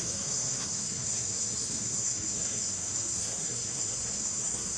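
Insect chorus: a steady, high-pitched drone, with a low rumble underneath.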